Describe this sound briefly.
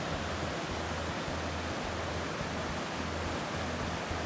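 Steady rush of a waterfall: water pouring down a rock face and churning over boulders in the pool below. The falls are man-made, fed by a pump from a reservoir behind the mountain.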